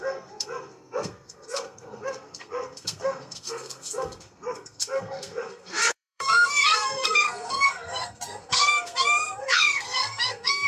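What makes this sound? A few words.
puppy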